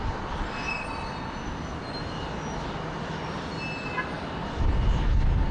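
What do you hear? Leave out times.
Embraer E175 airliner's jet engines whining with a steady tone on final approach as it comes in to land.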